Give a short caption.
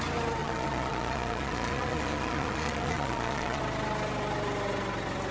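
Farmtrac 60 Super Max tractor's diesel engine running steadily.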